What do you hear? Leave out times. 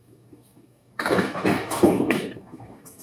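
Candlepin bowling alley.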